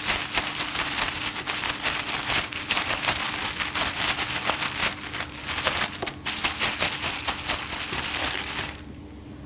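Thin plastic bag crinkling and rustling as pieces of salmon are shaken inside it with a powder coating, going on for about nine seconds and then stopping. Near the end a steady hiss of hot frying oil begins.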